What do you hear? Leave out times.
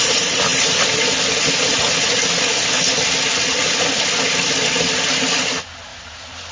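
Shallow stream trickling and running over rocks, a steady rush of water.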